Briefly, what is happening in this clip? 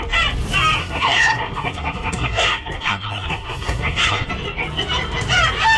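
Domestic hens squawking and cackling in alarm, many rapid overlapping calls, as a small predator attacks inside the coop.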